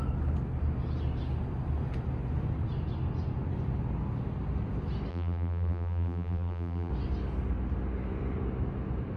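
Outdoor street ambience: a steady low rumble with small birds chirping briefly every second or two, and a faint steady hum coming in near the end.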